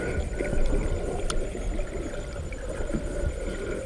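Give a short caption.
Muffled underwater sound of shallow seawater moving over a rocky bottom, heard with the microphone submerged: a low churning rumble under a steady hum, with a few sharp knocks.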